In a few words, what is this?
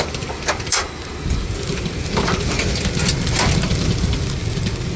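door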